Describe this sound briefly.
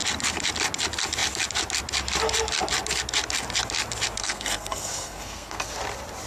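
Screwdriver turning out the screw beneath a plastic headlight cover.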